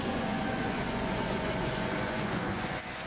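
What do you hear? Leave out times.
Motorboat engine running, with wind on the microphone and water rushing, in several short clips cut together.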